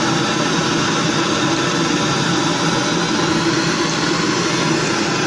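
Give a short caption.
Hot oil sizzling steadily as batter-coated cauliflower florets deep-fry in a kadai.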